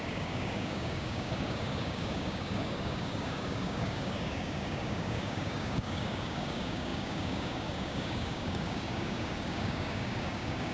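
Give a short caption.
Steady rushing of a muddy waterfall in flood, water pouring over a rock cliff, with wind buffeting the microphone.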